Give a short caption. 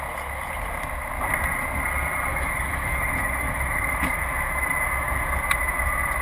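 Light single-engine aircraft's piston engine and propeller running steadily, heard inside the cabin as the plane rolls along the runway.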